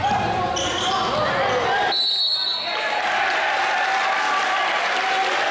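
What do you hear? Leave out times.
Crowd and players' voices echoing in a gymnasium during a basketball game, with a basketball bouncing on the hardwood court throughout.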